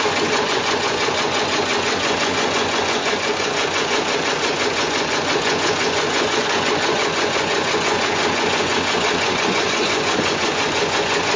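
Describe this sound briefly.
HIGHTEX 7273CNC heavy-duty programmable pattern sewing machine running at speed, stitching through thick polyester lifting straps with a fast, steady rhythm.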